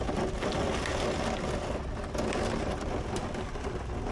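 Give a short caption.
Heavy rain pouring down with hail mixed in, the pellets striking in sharp ticks over the steady hiss.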